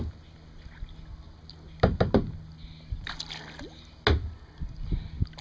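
Kayak paddle strokes: the paddle dipping and splashing in the water, with a few sharp knocks, the loudest about two and four seconds in.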